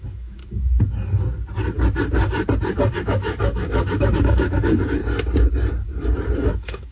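Applicator tip of a glue bottle rubbed quickly back and forth over paper to spread the glue, many rapid strokes over several seconds, then a short louder knock near the end.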